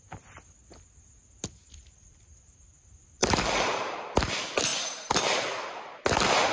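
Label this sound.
pistol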